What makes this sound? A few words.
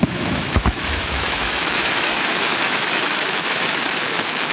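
fireworks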